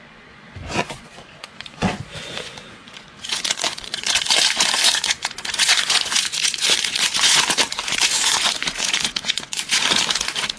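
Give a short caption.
A 2019 Panini Absolute Football trading-card box and its packs being opened by hand.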